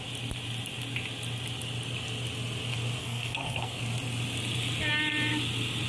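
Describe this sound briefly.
Hot rendered pork lard sizzling steadily around freshly fried pork cracklings, still bubbling after the heat is turned off, over a steady low hum.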